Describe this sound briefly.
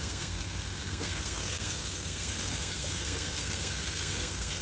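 Garden hose spray nozzle hissing as its jet washes down a concrete dog-run floor.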